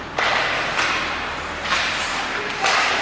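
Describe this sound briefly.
Ice hockey skates scraping and carving on the ice near the net.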